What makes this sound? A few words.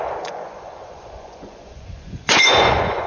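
revolver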